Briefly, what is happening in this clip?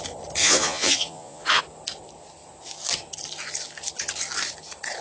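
Small plastic glitter bottles handled over a bowl of slime: scattered clicks, taps and scrapes.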